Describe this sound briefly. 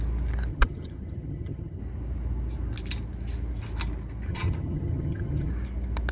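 A cat eating dry kibble from a stainless steel tray: irregular crunches and small clicks of kibble and teeth against the metal, with a few sharper clinks, over a steady low rumble.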